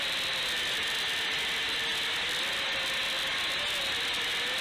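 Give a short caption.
Loud, steady static hiss on the audio track of Eachine EV800D goggles' DVR, the empty audio channel of an analog FPV video receiver, with a faint whine wavering up and down in pitch underneath.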